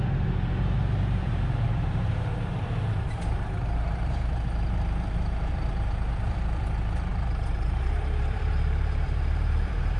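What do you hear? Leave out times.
Diesel engine of a MAN Lion's City GL articulated city bus running, heard from outside, its low note growing stronger and shifting several times.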